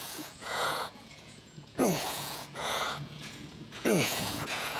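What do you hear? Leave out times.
Hard breathing of a lifter working through a set of machine rows.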